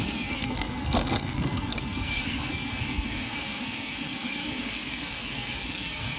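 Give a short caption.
Riding noise on a road bike: a steady wind rumble on the handlebar-mounted microphone mixed with tyres running on asphalt, with a few short clicks and rattles.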